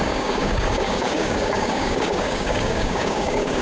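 Mountain bikes rolling over a rough dirt trail: a steady rumble of knobby tyres on the ground mixed with constant small rattles and clicks from the bikes jolting over bumps.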